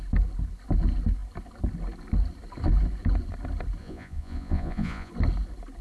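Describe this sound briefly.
Water splashing and slapping against the wooden hull of a wa'apa outrigger sailing canoe moving through choppy sea, with irregular sharp surges as it meets the waves over a steady low rumble.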